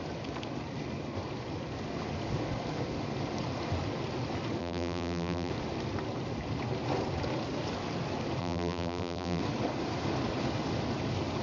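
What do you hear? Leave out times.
Sea waves washing and breaking over rocks on a rocky shore, a steady rushing surf.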